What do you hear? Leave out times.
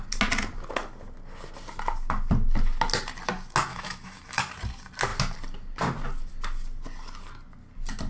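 Packaging being torn and crinkled as a hockey card box is opened, with irregular clicks and knocks of hard plastic card holders being lifted out and stacked.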